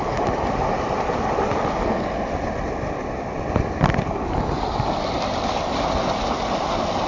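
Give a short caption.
Floodwater of a swollen stream rushing loudly and steadily.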